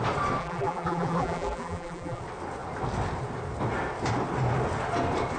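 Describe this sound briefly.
Running noise of the Kirakira Uetsu, a 485-series electric train, heard from inside the carriage: a steady rumble of wheels on rails with a few sharp clicks as the wheels pass over rail joints and pointwork.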